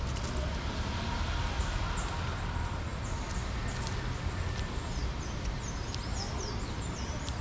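Steady low outdoor rumble, with small birds chirping repeatedly in quick high chirps from about one and a half seconds in.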